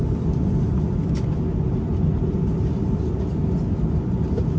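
Cabin noise of an Airbus A350-941 taxiing after landing: a steady low rumble from its Rolls-Royce Trent XWB engines at idle, with a faint steady tone above it.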